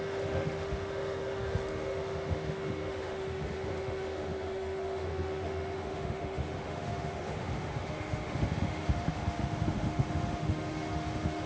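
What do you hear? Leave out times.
Boat engine running with a steady drone.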